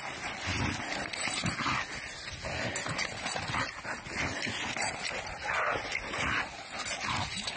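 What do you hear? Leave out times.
Three hunting dogs growling and scuffling as they tug at a fox between them, their paws shuffling on leaf-strewn ground in uneven bursts.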